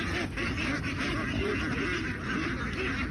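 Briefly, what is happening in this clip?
A large flock of domestic ducks quacking together, a continuous overlapping chorus.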